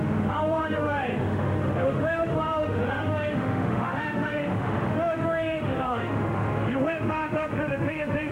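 A man talking into a handheld microphone, over a steady low engine drone.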